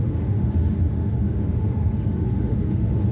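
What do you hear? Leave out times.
Steady cabin roar inside a Boeing 787-9 on final approach, from the engines and the airflow over the extended flaps, with a thin steady whine running through it.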